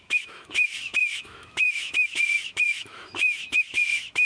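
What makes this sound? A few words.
whistle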